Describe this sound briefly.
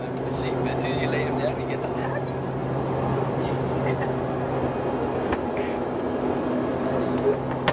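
Steady low drone of an airliner's cabin heard from inside the aircraft lavatory, with scattered small clicks over it. A baby's faint laughs and babbling come and go.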